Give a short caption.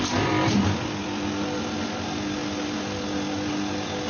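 Hydraulic press's electric motor and pump running with a steady hum, with a few metal knocks and clanks from the dies.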